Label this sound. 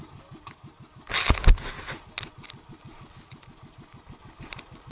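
water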